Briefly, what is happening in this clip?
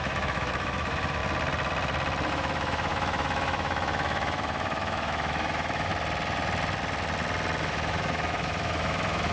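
Engine of a two-wheel walking tractor running steadily with a fast, even beat as its rear rotary tiller churns through soil.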